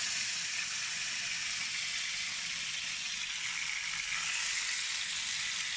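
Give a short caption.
Miso-marinated pork slices sizzling in a hot frying pan.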